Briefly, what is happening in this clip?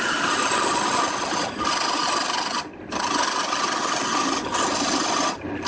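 Turning tool cutting into a spinning glued-up wooden blank on a wood lathe: a steady scraping hiss of shavings coming off, broken by many short gaps.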